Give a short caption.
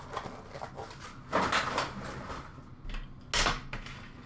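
Trading-card packaging being handled and opened by hand: irregular tearing and crinkling of wrap, with sharp clicks and knocks as card cases and boxes are moved and set down on the counter.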